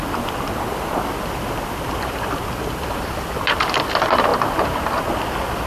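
Steady wash of calm sea water on a rocky shore, with a short run of sharp clicks and knocks about three and a half seconds in as fishing tackle at the water's edge is handled.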